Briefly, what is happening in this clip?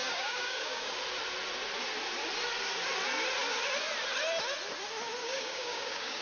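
Several 1/10-scale electric RC off-road buggies running laps on a dirt track, their motors and drivetrains whining up and down in pitch as they accelerate and brake, over a steady rushing noise.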